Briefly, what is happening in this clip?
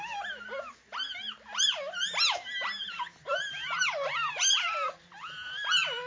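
A litter of newborn puppies squeaking and whimpering, many short high cries rising and falling and overlapping one another.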